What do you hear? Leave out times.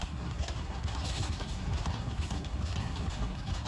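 Vintage steam traction engine and old farm tractor engines running as they move along: a steady low rumble with a slow, rhythmic beat.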